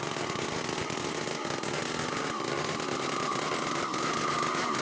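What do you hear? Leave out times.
Large two-stroke chainsaw ripping lengthwise along a log, running steadily at high revs under load.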